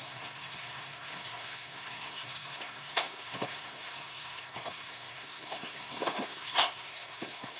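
Tomato-onion masala sizzling steadily in mustard oil in a kadai as ground spices go onto it, with a few light clicks, the sharpest about six and a half seconds in.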